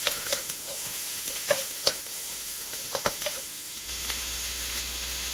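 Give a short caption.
Chicken feet with onion and ginger sizzling in oil in a nonstick wok while a wooden spatula stirs them, with frequent light knocks and scrapes of the spatula on the pan.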